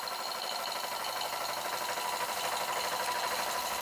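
Single-cylinder oscillating model steam engine running fast on steam, a rapid, even beat that grows slightly louder; it runs smoothly.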